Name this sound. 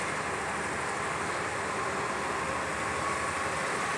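road traffic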